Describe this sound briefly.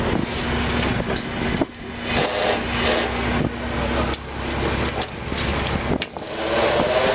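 Fishing boat's engine running steadily.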